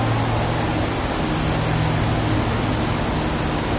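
Crickets chirring steadily in one high, even band.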